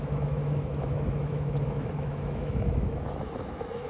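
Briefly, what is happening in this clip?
Longboard wheels rolling over a coarse-textured asphalt path.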